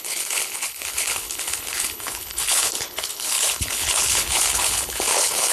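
Plastic packaging of a diamond painting kit crinkling and rustling as it is handled, in irregular bursts with a few louder crackles in the second half.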